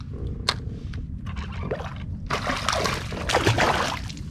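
Water splashing and sloshing right beside a kayak in two close bursts about two and a half to four seconds in, after a single sharp click just under a second in.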